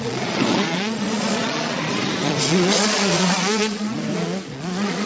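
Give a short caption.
Several motocross dirt bikes racing past at close range, their engines revving up and down with the throttle, the pitches of more than one engine rising and falling over each other.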